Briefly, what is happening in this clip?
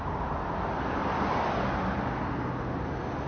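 Road traffic going past.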